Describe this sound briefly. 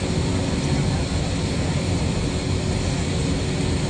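Jet airliner cabin noise while taxiing: the engines run at low thrust as a steady low rumble.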